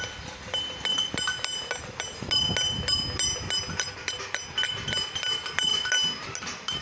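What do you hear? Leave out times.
Many people on neighbouring rooftops clapping and beating steel thalis (metal plates): a dense, uneven clatter of strikes with ringing metallic tones held over it.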